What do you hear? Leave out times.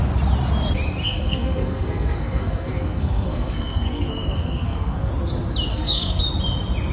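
Birds chirping over a steady low outdoor background noise.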